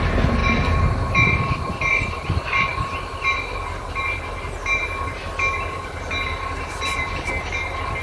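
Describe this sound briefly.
EMD GP40 and SW1500 diesel-electric locomotives running as they move slowly through a yard.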